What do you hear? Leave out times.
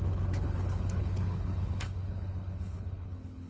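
Bus diesel engine of a Mercedes-Benz OH 1521 idling with a steady low rumble while the bus stands waiting for passengers.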